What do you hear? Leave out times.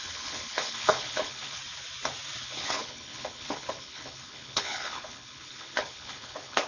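Grated paneer and masala sizzling in a metal kadhai while a spatula stirs and scrapes through it, with scattered sharp clicks of the spatula against the pan.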